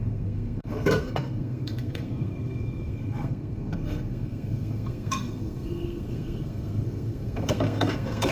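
Aluminium pot lid clinking against the pot as it is handled and lifted off: scattered sharp metallic clinks, one with a brief ring about halfway through, and a quick cluster of clinks near the end.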